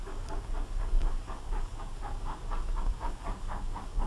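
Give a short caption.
GWR 'Castle' class 4-6-0 four-cylinder steam locomotive No. 5005 Manorbier Castle working hard at slow speed with a heavy train.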